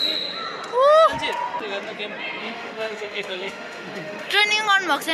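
Taekwondo sparring in a large hall: a loud shout about a second in, followed at once by a sharp thud of a kick landing, with more loud shouting near the end. A steady high-pitched beep sounds briefly before the shout.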